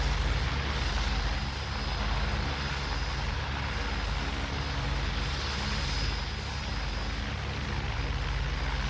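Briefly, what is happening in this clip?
Helicopter hovering low as it comes in to land: the rotor beats low and steady under the whine of its turbine engines.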